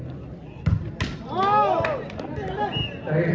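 A volleyball struck hard by hand twice in quick succession, two sharp smacks a little over half a second in, followed by rising and falling shouts from players and crowd.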